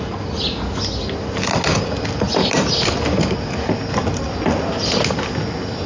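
Small hand tools clicking and tapping lightly on bone: scattered faint knocks, the clearest about one and a half, two and a half and four and a half seconds in, with soft scraping between.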